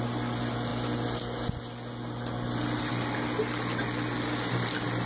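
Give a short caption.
Sea Clone 100 protein skimmer running: a steady pump hum under the noise of water running through it into the aquarium.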